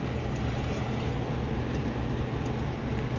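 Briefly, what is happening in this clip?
Steady sizzling of fat and juices in a roasting pan under two beer-can chickens, over a low steady hum.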